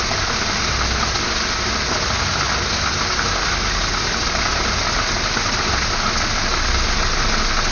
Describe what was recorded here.
a manhole cover on the steep hill leading down pristaniška ulica to the river.